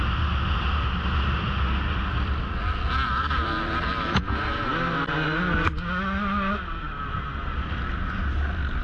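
KTM 150 XC-W two-stroke dirt bike engine running hard under the rider, its revs dropping and climbing again midway, with two sharp knocks about a second and a half apart.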